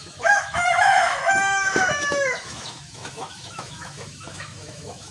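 A rooster crowing once, a call of about two seconds that drops in pitch at the end.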